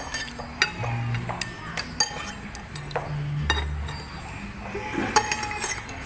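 Metal spoons clinking against ceramic plates and bowls as fish sauce is spooned over rice: a string of sharp, irregular clinks, each with a short ring.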